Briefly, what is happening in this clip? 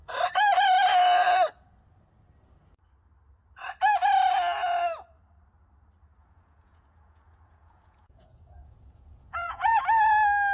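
Ameraucana roosters crowing.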